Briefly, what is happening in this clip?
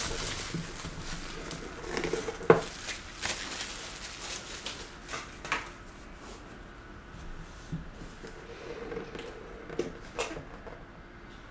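Plastic shrink wrap being cut and peeled off a cardboard card box, crinkling, with scattered clicks and taps as the box is handled.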